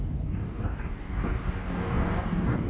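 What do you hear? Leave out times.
Snowmobile engine running at speed, heard from the rider's seat, with wind buffeting the microphone.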